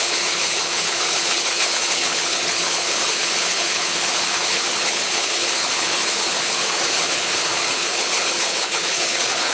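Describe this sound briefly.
DeWalt XRP 14V cordless drill spinning a Blue Boar hole saw that grinds steadily through fiber-cement Hardie siding and OSB, with a vacuum drawing dust off through the hole saw shield's hose. The cutting goes on unbroken at a steady level with a constant hum.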